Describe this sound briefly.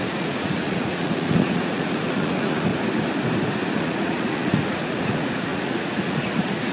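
Steady wash of ocean surf, with wind buffeting the microphone in small irregular gusts.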